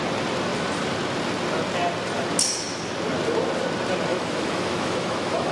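John Deere diesel engine running steadily on a test stand. A short, sharp hiss comes about two and a half seconds in and again at the very end.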